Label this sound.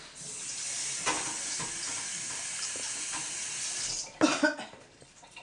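water tap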